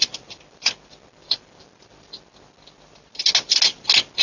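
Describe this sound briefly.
Hedgehog crunching dry food from a bowl.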